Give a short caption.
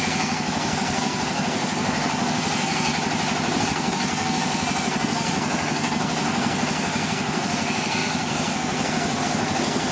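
Small engine running steadily with a fast, even pulse, driving a pulley-driven grinding mill that grinds fried peanuts and chillies.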